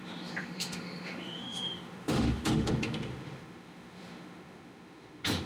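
Knocks and clatter in a room: two loud sharp knocks close together about two seconds in, the first the loudest, and another near the end, among faint scattered clicks over a low steady hum.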